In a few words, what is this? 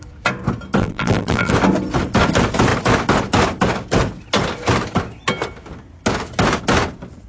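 knocking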